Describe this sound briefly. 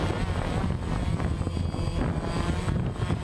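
DJI Phantom quadcopter's electric motors and propellers whining and buzzing close to the microphone.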